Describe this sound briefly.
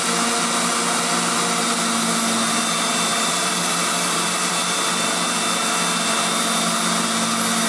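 Waldown tool post grinder running steadily, its wheel grinding the internal ER40 taper bore of a collet chuck turning in the lathe: a constant motor whine over grinding noise.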